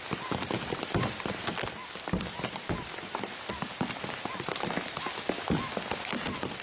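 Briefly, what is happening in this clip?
Rain falling on the reeds and leaves around a nest: a dense, irregular run of drop hits over a steady hiss.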